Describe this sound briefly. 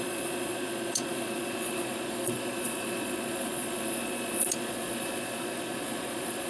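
Scissors snipping loose thread ends off a sewn fabric mask.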